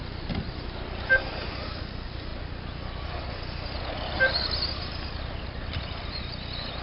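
Radio-controlled off-road buggies running around a track at a distance, their motors a faint high whine that rises and falls in pitch as they accelerate and pass. Two short beeps cut through, about a second in and again about four seconds in.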